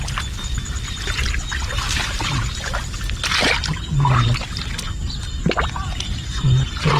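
Water splashing, trickling and sloshing in shallow canal water, with a couple of sharper splashes, over a steady low rumble.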